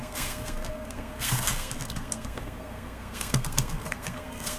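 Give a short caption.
Typing on a computer keyboard.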